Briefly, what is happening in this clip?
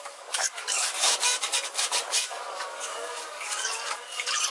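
A hand trowel scraping and rubbing through damp sand-cement screed mix on a concrete floor, in irregular strokes with occasional small knocks.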